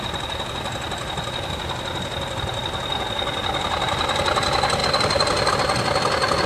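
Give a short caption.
Class 40 diesel locomotive 40106, with its English Electric 16-cylinder turbocharged engine, pulling a train past at close range. Its turbocharger gives the class's trademark 'whistler' whine, a high tone that climbs in pitch as the locomotive comes closer and sinks again as it moves away.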